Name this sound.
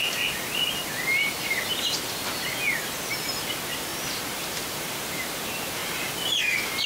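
bird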